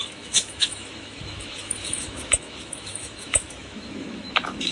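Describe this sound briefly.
A metal spoon stirring and tossing chunks of jackfruit in a pressure cooker, with irregular clinks and scrapes of metal against the pot.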